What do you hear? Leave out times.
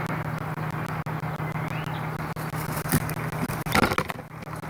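A Northwestern crow landing close by on the balcony planter.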